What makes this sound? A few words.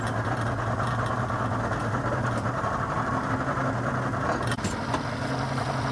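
boat engine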